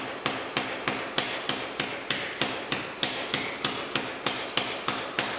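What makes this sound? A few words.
power hammer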